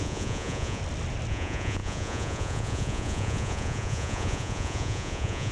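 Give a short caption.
Wind rushing over a GoPro's microphone at speed, buffeting heavily, over a steady hiss of a snowboard carving and scraping across hard-packed snow.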